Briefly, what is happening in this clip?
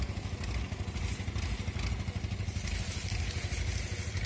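Farm tractor's diesel engine running steadily as it hauls a trolley loaded with sugarcane.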